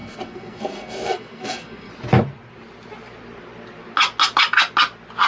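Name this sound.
food handling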